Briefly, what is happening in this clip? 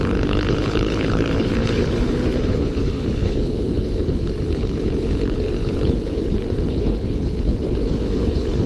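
Single-cylinder motorcycle engines running at speed under heavy wind rumble on the microphone.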